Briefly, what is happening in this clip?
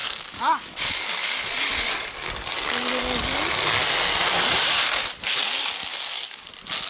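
A 3D-printed Alpha 6 RC snowmobile driven in bursts through snow.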